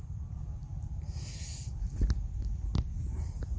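Low rumble of wind and handling noise on a handheld phone microphone as it is carried along, with a brief rustle about a second in and three light clicks spaced under a second apart in the second half.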